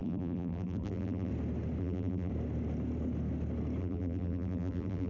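Military vehicle's engine running steadily while driving, a low even hum that holds its pitch.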